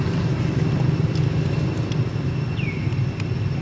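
Outdoor ambience: a steady low rumble, with a faint steady high tone above it and a short high chirp gliding downward about three seconds in.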